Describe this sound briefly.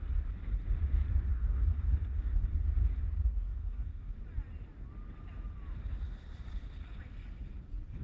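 Wind buffeting the microphone of a camera carried down a ski slope, a low uneven rumble that swells and fades, with the hiss of skis sliding on snow beneath it.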